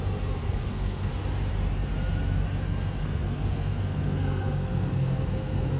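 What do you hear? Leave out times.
A steady, loud mechanical drone, like a motor running, with a constant hum.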